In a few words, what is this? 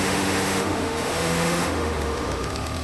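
tractor engine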